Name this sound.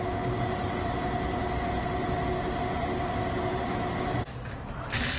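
impact wrench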